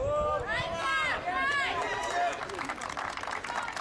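A voice speaking loudly, followed by a dense run of sharp claps in the second half, the scattered hand-clapping of a small crowd.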